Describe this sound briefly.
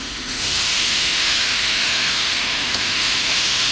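Chunks of marinated mahi-mahi sizzling and frying in a pan of hot olive oil.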